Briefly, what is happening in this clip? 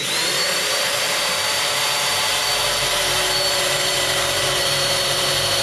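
Electric drill drilling through the car's sheet-steel door jamb.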